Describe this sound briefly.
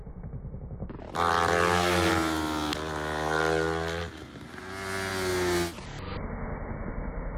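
Motorcycle engines on track, revving up and down again and again as the bikes accelerate and back off through the corners.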